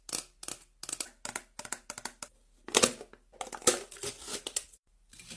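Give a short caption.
Snack packaging crinkling and being torn open, in long crackly stretches. Between them come short clicks and taps as snacks are handled and set down on a serving platter.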